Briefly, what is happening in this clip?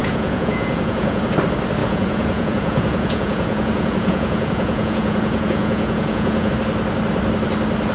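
Isuzu Erga city bus's 5.2-litre four-cylinder diesel idling steadily while the bus stands still, heard inside the cabin as an even low hum. A few light clicks sound now and then.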